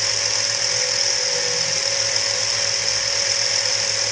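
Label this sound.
DC motor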